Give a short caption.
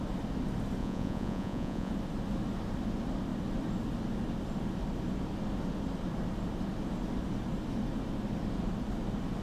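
Steady low rumble of background noise, even in level with no breaks or distinct calls.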